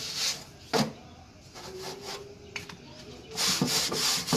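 A cloth rubbing over a flour-dusted metal baking plate, wiping it clean: rough scraping strokes from about three and a half seconds in. Earlier there is a single sharp knock about a second in, the loudest sound, as the bread comes off the plate.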